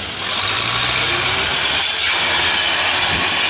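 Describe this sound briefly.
Kubota M6040SU tractor's diesel engine running under load as it pulls a loaded trailer through mud, with a strong hissing noise over the engine.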